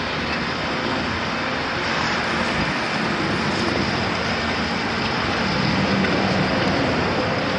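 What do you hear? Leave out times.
Volvo crawler excavator's diesel engine running as the machine tracks onto a sand pile.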